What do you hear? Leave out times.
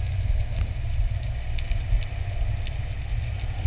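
Underwater ambience through an action camera's waterproof housing: a steady low rumble of water moving past the housing, with faint crackling clicks scattered throughout.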